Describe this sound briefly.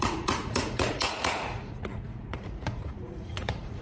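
A farrier's driving hammer tapping a hand-held horseshoe fitted with hoof-pack mesh.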